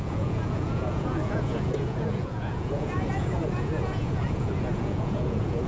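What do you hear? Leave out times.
Distant rumble of an Atlas V rocket climbing away after launch: a steady, low, crackling roar.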